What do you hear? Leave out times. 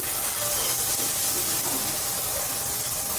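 Hot teppanyaki griddle sizzling with a steady hiss as it is scraped with a spatula and wiped down with a damp towel.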